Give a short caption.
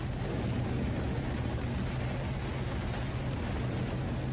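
Car driving on a wet road in the rain: a steady low drone of engine and tyres with an even hiss of water and rain over it.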